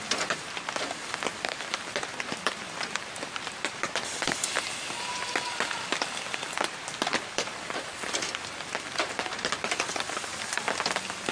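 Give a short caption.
Charcoal crackling and seafood sizzling on a small charcoal grill's wire grate: irregular sharp pops and ticks over a steady light hiss.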